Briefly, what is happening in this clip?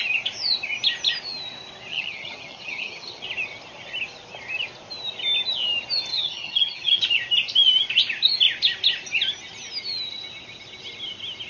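Songbirds singing.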